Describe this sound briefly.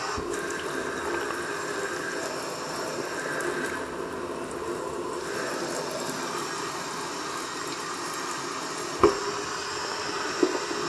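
Water running and trickling in a stainless steel kitchen sink, a steady wash with a few sharp clicks on the steel.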